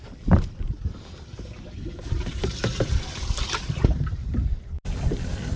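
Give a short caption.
Scattered knocks and a thump of handling on a boat's deck.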